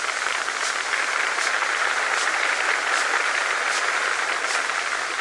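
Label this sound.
crowd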